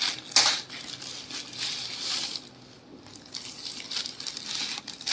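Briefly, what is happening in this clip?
Plastic courier mailer bag crinkling and rustling in irregular bursts as it is cut open with scissors and the plastic-wrapped packages inside are pulled out.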